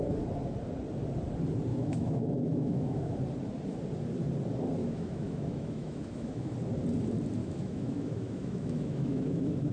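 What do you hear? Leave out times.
Wind buffeting the microphone.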